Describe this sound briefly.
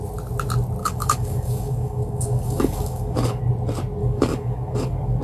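A person chewing a crisp piece of raw carrot close to the microphone.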